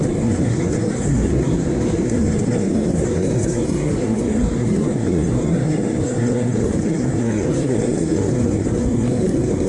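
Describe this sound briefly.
Steady low rumble of tyre and engine noise inside the cabin of a moving car, picked up by a smartphone.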